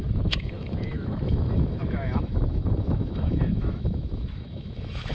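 Wind buffeting an open-air camera microphone, a steady low rumble, with a single sharp click about half a second in.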